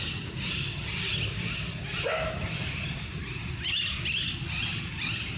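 A dog gives one short yelp that drops in pitch about two seconds in, followed by a few fainter, higher yips around four seconds, over a steady low rumble.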